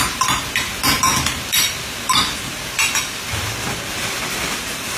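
Metal spoon stirring chopped raw prawns in a small glass bowl, clinking sharply against the glass about eight times, then stopping about three seconds in.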